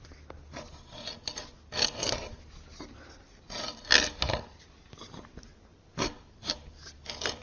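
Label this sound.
hand auger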